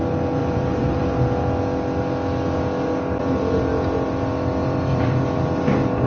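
A steady machine hum with several held tones, with a few faint clicks from a plastic phone-holder clamp being handled, mostly near the end.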